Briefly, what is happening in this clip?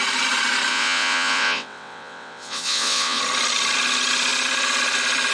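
Bowl gouge cutting the inside of a spinning acacia bowl on a Laguna wood lathe, hollowing the bowl by push cut. The cut is a loud hiss in three passes.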